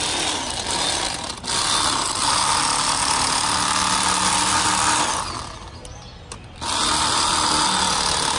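Electric fillet knife running steadily as it cuts bream fillets. It stops about five seconds in and starts again about a second later.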